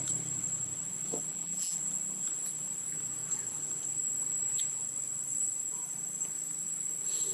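Insects chirring steadily in one high-pitched tone, with a few faint sharp clicks, one about one and a half seconds in and another about four and a half seconds in.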